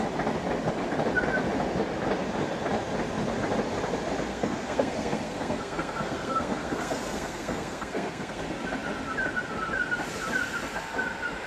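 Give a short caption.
Great Northern Class 313 electric multiple unit running along the platform: a steady rumble of wheels on rail.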